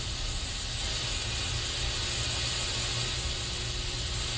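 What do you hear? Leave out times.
Aerosol spray can hissing in one steady, unbroken stream, with a low rumble underneath.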